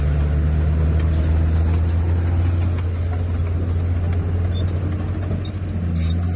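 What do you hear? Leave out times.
Komatsu bulldozer's diesel engine running steadily with a deep drone.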